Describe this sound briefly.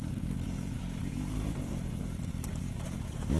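Motorcycle engine running at low trail speed, with a few short throttle blips along the way.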